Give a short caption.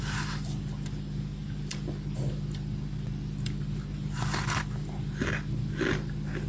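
Crispy bites and chewing of humidifier freezer frost.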